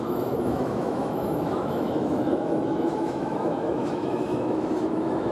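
London Underground 1996 Stock Jubilee line train pulling out of the platform: a loud, steady rumble of wheels on rail, with the traction motors whining faintly and rising slowly in pitch.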